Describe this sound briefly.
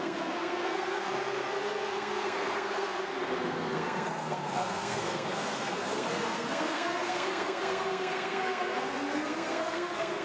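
Several racing sidecar outfits' engines running hard around a dirt oval, their pitch repeatedly rising and falling as they accelerate out of the turns and back off into them, with several engines overlapping throughout.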